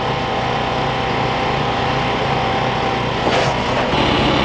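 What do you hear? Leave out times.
Small gasoline engine of a wood chipper running steadily at speed while dead branches are fed into the hopper and chipped, its note shifting a couple of times as it is loaded.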